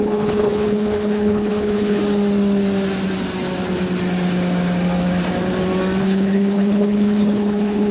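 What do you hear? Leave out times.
Pik Rite 290 self-propelled tomato harvester running under load.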